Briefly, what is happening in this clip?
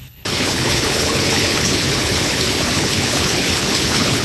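Scattered light knocks and clicks.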